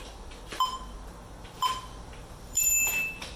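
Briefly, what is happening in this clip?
Workout interval timer counting down.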